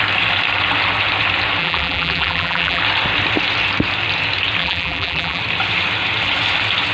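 Spice-marinated fish pieces sizzling steadily as they shallow-fry in hot oil on a flat pan, with two short clicks a little past the middle.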